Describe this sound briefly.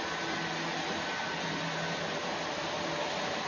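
Model trains running on two levels of track, a steady whir of the locomotives' motors and wheels rolling over the rails, with a faint steady hum in it.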